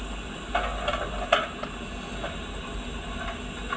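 A few scattered light clicks and knocks of a cordless drill and its screwdriver bits being handled while a broken bit is swapped for a larger one, over a steady low hum.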